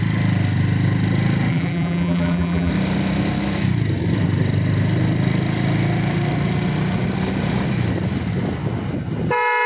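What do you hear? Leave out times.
Motorcycle engine running steadily while riding.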